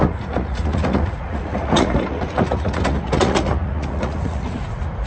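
Handling noise on an unstarted inverter generator's casing: a few clicks and knocks, the sharpest about two seconds in and a cluster just after three seconds, over a steady low rumble.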